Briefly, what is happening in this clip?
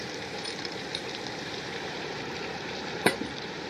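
Brown trout frying gently on low heat in a small pan on a Jetboil gas burner: a steady soft sizzle, with a few sharp clicks.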